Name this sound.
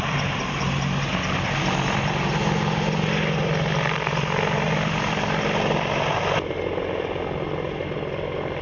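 helicopter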